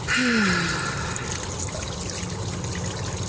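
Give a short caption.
Steady trickling water in the background.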